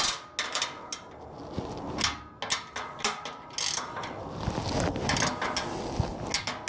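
Ratchet wrench clicking in short irregular strokes with small metal knocks, snugging nuts down on the workbench frame's bolts.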